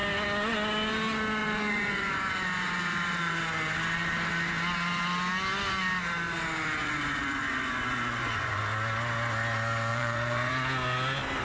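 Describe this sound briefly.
Two-stroke racing kart engine at full race pace, heard from the driver's seat.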